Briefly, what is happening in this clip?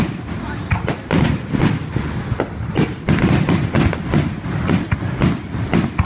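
Aerial firework shells bursting overhead at close range, a rapid run of sharp bangs and crackling.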